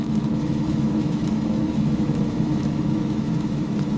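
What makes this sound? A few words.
hum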